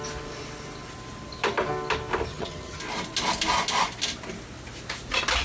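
Cordless drill run in short bursts against a plywood stand, a brief whine at the start and again about two seconds in. Clicks and rattles of small hardware being handled follow.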